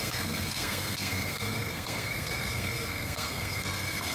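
Sliced shallots, garlic, galangal and bay leaves sizzling in hot oil in a wok, stirred with a metal spatula that scrapes and taps sharply against the pan a few times.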